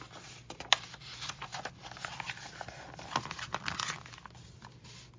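Paper rustling and crinkling with scattered small clicks as the pages of a picture book are handled and turned, with one sharper click about a second in.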